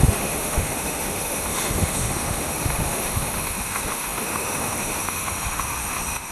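Portable butane gas stove burning steadily under a pot of noodles, a continuous hissing roar from the burner, a little quieter near the end.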